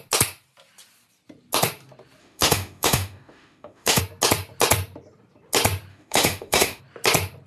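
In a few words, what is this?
nail gun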